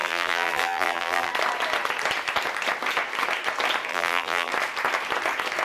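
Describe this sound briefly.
Theatre audience applauding steadily: a dense, even patter of many hands clapping that holds at the same level throughout.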